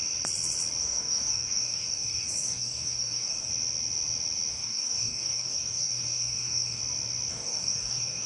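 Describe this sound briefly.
A steady night chorus of insects, a continuous high-pitched trill that goes on without a break.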